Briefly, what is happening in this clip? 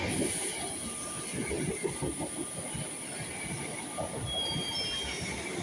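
Double-deck electric commuter train running past the platform at speed: rumble and clatter of its wheels on the rails under a steady high-pitched whine.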